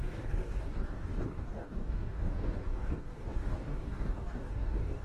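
Steady wind rush over the microphone mixed with the running and road noise of a Honda NC750X parallel-twin motorcycle riding at a steady pace.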